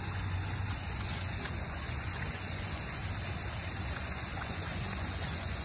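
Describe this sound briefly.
Steady hiss of a pond fountain's spray falling back onto the water, over a low background rumble.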